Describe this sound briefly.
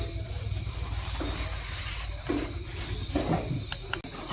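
Steady high-pitched drone of an insect chorus, with scattered clicks and rustles.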